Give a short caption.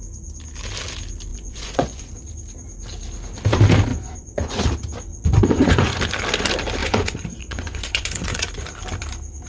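Clear plastic packaging bags crinkling and rustling as they are handled and unwrapped, with scattered clicks and knocks of hard plastic tube cases and small parts being picked up and set down.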